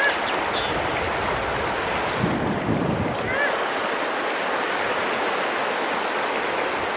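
Shallow stream running over gravel in a steady rush of water, with a brief low buffet of wind on the microphone about two and a half seconds in.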